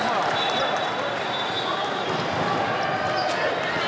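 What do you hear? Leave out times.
Youth indoor volleyball in an echoing hall.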